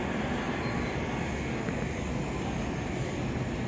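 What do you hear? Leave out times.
Steady low rumbling street noise, even throughout, with no distinct events standing out.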